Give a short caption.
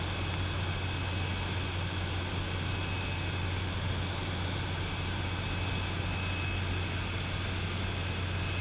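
Cabin noise of a de Havilland DHC-3 Otter turboprop in flight, heard from inside: the engine and propeller make a steady drone with a high whine.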